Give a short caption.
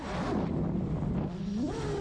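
FPV racing quadcopter's brushless motors whining.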